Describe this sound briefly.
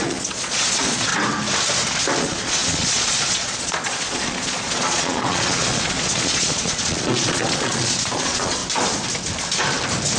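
Cat 314D LCR excavator's hydraulic demolition shear crushing a concrete bridge deck, with broken concrete and rebar clattering and cracking in a dense run of knocks. The excavator's diesel engine hums underneath.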